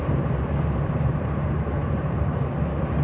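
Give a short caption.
Steady drone inside the cabin of a 1985 Cadillac Cimarron cruising at an even speed: engine hum mixed with tyre and road noise, with no change in pace.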